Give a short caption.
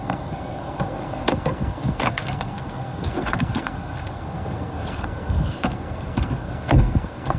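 Plastic clicks and knocks from a 2020 Hyundai Elantra's interior fittings being worked by hand: the overhead sunglasses holder, the sun visor and its vanity-mirror cover, and the glove box. Scattered light clicks throughout.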